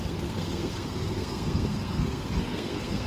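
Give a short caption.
Small fishing-boat engine running steadily, a low rumbling hum.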